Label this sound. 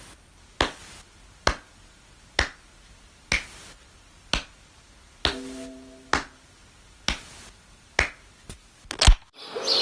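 hand claps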